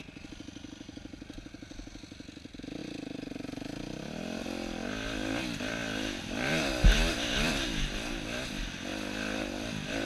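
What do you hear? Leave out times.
Yamaha YZ250F dirt bike's 250cc four-stroke single-cylinder engine under way on a trail, revving up and down over and over as the throttle is worked.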